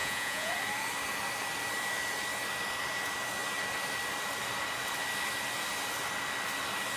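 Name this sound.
hair dryer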